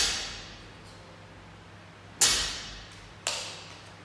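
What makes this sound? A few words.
barbell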